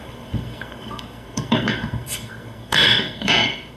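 Glass beer bottle and metal bottle opener handled on a table: a few light knocks, then two sharp metallic clacks about half a second apart near the end as the opener is set on the crown cap and prises it loose.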